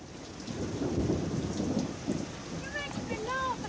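Rain with a rumble of thunder, fading in, with the thunder loudest about a second in.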